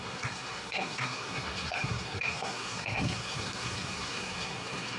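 A ceramic bowl knocking against a stainless steel pan as cooked rice is tipped and tapped out of it: a run of light knocks, about two a second, for the first three seconds. Underneath, food frying in the pan makes a steady sizzle.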